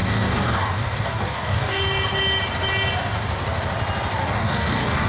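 Vehicle engine running with road noise, heard from inside an auto-rickshaw's cabin. A horn beeps three times in quick succession about one and a half seconds in.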